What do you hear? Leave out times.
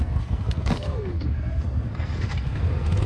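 Yamaha WR155 trail bike's single-cylinder engine running at low speed on a steep dirt descent.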